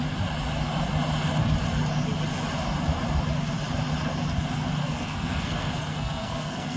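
Steady low engine drone holding one even pitch, with wind buffeting the microphone.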